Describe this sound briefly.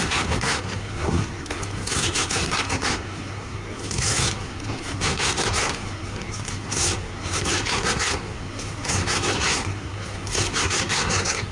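Kitchen knife chopping fresh spinach stems on a glass cutting board.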